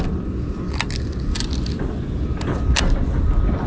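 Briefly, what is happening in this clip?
Steady low wind rumble on the microphone, with a few sharp clicks as a baitcasting reel is handled.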